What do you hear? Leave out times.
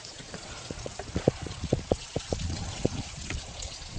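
Water from a garden hose hooked to a sterndrive trickling and splashing steadily.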